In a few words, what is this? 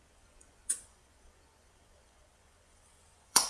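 clicks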